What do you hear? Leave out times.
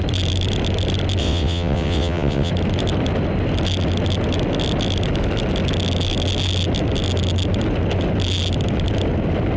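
Steady wind and road noise from a two-wheeler on the move, with a constant low hum. A high insect buzz comes and goes several times over the top.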